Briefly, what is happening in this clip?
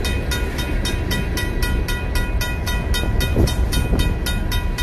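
Union Pacific freight train's covered hopper cars rolling past over the rails with a steady low rumble. The crossing's RACO mechanical bell rings without pause, its strikes evenly spaced.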